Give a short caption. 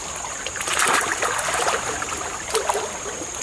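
Water splashing and sloshing in irregular bursts as hands scrub and dunk a plucked whole chicken in a shallow stream, over the stream's steady flow.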